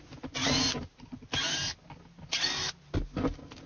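Scraping and handling noise as the gear head and armature are pulled out of a Bosch GWS 1125 CE angle grinder's housing: three short scraping bursts, then a few light clicks near the end.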